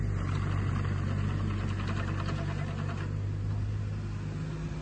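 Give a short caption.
JCB 8026CTS mini excavator's diesel engine running steadily while the machine works its hydraulics and moves about.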